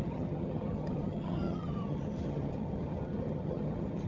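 Jet airliner's engines and runway rumble heard from inside the cabin during the takeoff roll: loud, steady noise with a low steady hum underneath. A short high voice-like call sounds about one and a half seconds in.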